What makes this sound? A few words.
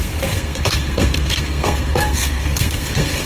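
food preparation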